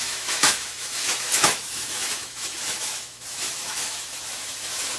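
Plastic bag and wrapping rustling and crinkling as a wrapped package is lifted out and handled, with two sharper crinkles about two-thirds of a second and nearly two seconds in.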